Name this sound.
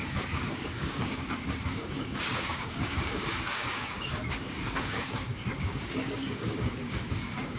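freight train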